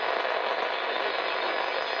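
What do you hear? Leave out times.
Steady static hiss from an HR2510 ten-meter transceiver's speaker, with a faint steady high whine: the distant station's signal has dropped out while his quad beam points northwest, leaving only band noise.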